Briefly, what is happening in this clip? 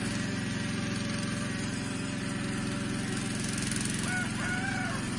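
Engine of a Yağmur YET 300 two-wheel walking tractor (patpat) running steadily.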